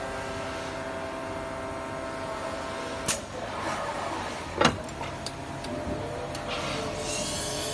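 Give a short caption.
Polyurethane foam tyre casting machine running with a steady hum, broken by five sharp metallic clacks.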